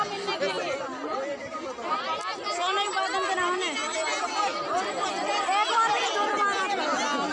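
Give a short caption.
Several people talking over one another in continuous chatter, at a steady level.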